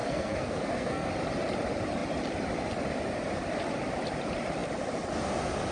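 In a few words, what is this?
ocean surf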